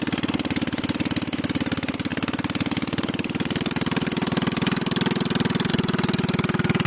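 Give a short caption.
The engine of a homemade tracked crop-spraying machine running steadily, with a hiss of spray from its boom nozzles.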